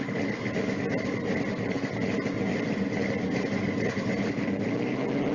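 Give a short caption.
Car engine running steadily, with a steady high whine over its low rumble.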